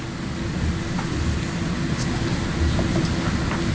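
Steady low rumble with a constant hum beneath it, the room's background noise such as ventilation, with a few faint ticks.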